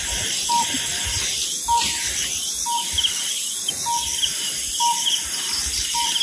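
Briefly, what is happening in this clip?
Night insects chirring steadily.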